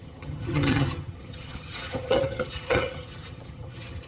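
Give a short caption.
Scattered knocks and a scrape from hand tiling work with a trowel and buckets of tile adhesive.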